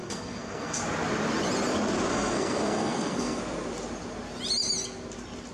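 A baby monkey gives a short, high-pitched squealing cry near the end, over a rushing noise that swells and fades across a few seconds.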